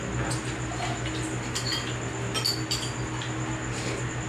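Metal spoons clinking against ceramic bowls a few times, each clink ringing briefly, over a steady low hum.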